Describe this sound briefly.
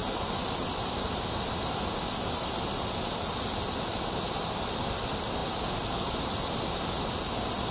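Steady, unchanging white noise played to soothe a fussy baby: an even hiss over a low rumble, with no separate drops or other events.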